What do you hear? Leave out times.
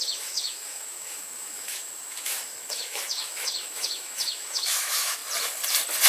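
Steel shovel scraping and turning a gritty dry cement-and-sand mix.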